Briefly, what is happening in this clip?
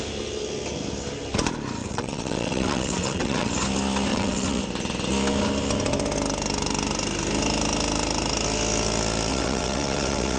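Small go-kart engine running close to the microphone, its pitch rising and falling several times as the throttle is opened and eased.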